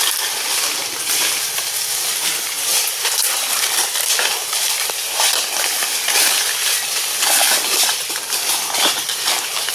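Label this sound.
ambient noise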